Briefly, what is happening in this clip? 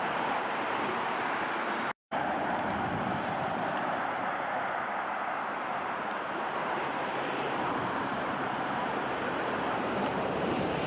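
A car engine accelerating.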